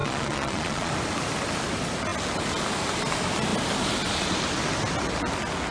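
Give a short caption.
River in flood rushing through its channel: a steady, even noise of fast, high water.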